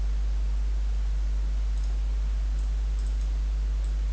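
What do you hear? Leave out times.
A steady low electrical hum with several faint computer mouse clicks scattered through it as plot cursors are moved.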